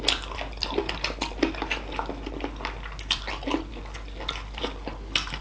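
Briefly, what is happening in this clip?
Two people eating saucy chicken feet with their hands, close-miked: wet chewing, sucking and lip-smacking with irregular sharp clicks.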